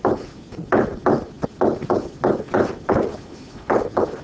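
A stylus tapping and knocking against a writing surface during handwriting: about a dozen sharp, uneven taps in quick clusters.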